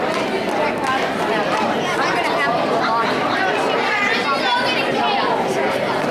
Sherwood Elementary - Auditorium #1
Graduation night at an elementary school. Bedlam.